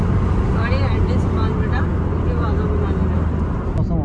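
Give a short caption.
Road noise heard inside a moving car: a steady low engine hum with tyre and wind noise, changing abruptly in character a few times.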